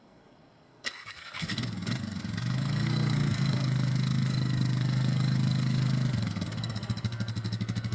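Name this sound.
ATV engine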